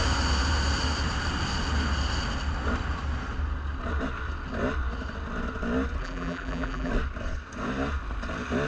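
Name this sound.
dirt bike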